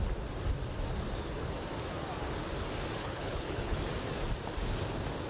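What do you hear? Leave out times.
Ocean surf from a typhoon swell breaking and washing onto a beach, with wind rumbling on the microphone.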